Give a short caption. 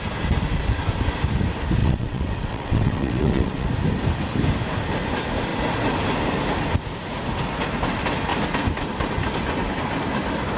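Freight train cars rolling steadily past, a continuous rumble of steel wheels on rail with repeated wheel clicks.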